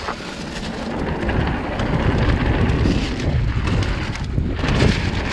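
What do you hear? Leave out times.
Wind buffeting the microphone of a bike-mounted action camera during a fast mountain-bike descent, mixed with the tyres rolling over dry leaves and dirt; the noise rises and falls with speed.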